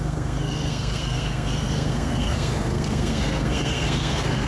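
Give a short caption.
Flies buzzing close by with a steady low hum, while a high, rapid chirping repeats in the background.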